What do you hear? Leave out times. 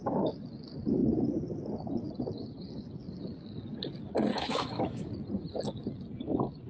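Seawater sloshing and splashing against the side of a kayak in uneven swells, with a few sharp knocks and clicks.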